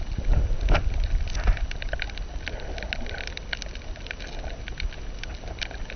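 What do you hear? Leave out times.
Muffled underwater sound picked up by a submerged camera over a coral reef: water sloshing and gurgling around it.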